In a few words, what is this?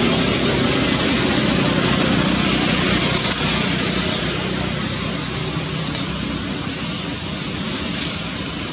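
ambient noise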